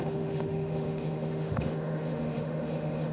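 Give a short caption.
A steady mechanical drone made of several even tones, like a motor running at constant speed.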